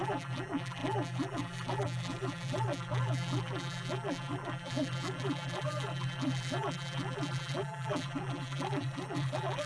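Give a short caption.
FDM 3D printer running a print.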